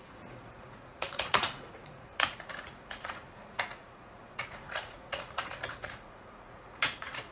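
Typing on a computer keyboard: irregular runs of keystrokes with short pauses between them, starting a little over half a second in.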